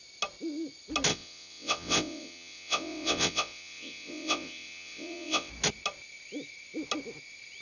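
An owl hooting over and over in short, arching hoots, mixed with the sharp ticks of a clock.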